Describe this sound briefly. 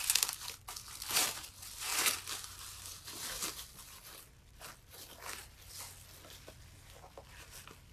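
Plastic bubble wrap being cut with scissors and pulled off packaged items: dense crinkling and crackling with sharp clicks.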